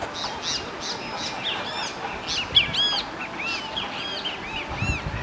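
Small birds chirping in a quick series of short, arching high chirps, with a thump at the start and another about two and a half seconds in.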